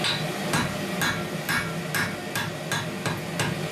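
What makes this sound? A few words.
hammer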